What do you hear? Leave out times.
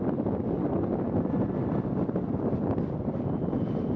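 Steady rush of wind buffeting the microphone, over the road and engine noise of a motorcycle riding at cruising speed on a highway.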